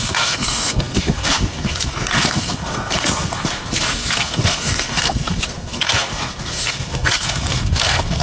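A wooden spatula tossing raw shrimp with salt and spices on a stainless-steel tray: irregular clacks and scrapes against the metal, several a second, over a steady low rumble.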